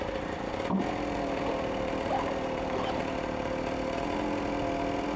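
Dirt bike engine idling steadily, with one short, sharp knock about half a second in.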